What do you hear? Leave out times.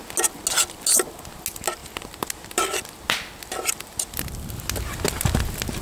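Split-log wood campfire crackling.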